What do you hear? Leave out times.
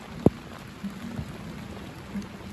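Summer rain falling.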